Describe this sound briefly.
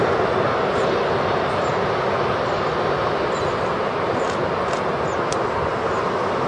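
Steady distant rush of a twin-engine jet airliner on final approach.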